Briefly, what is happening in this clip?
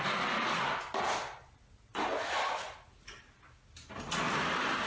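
A 14-inch drywall taping knife dragged across a bumpy painted popcorn ceiling, spreading all-purpose joint compound in three long scraping strokes with short pauses between.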